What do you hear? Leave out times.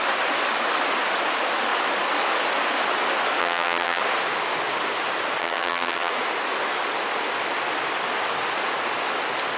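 Shallow, stony stream flowing steadily, an even rushing of water over stones.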